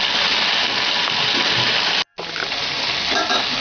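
Mixed vegetables with ghee just added, sizzling in a kadai on the gas: a steady hiss. It cuts out for a moment just past halfway, then comes back, with a few spatula scrapes of stirring near the end.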